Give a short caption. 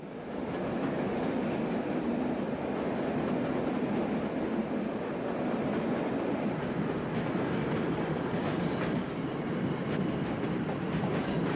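Railway wagons rolling past close by, a dense rumble with frequent clicks and clatter of wheels over rail joints and points.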